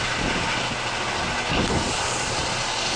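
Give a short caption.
ADAC Eurocopter EC 135 rescue helicopter climbing away overhead, its rotor and turbines running loud.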